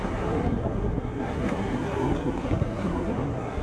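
Motorcycle ridden at road speed: the engine runs steadily under a loud rush of wind and road noise.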